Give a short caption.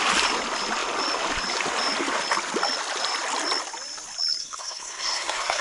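Splashing and sloshing of shallow river water, as when wading and handling a fishing net.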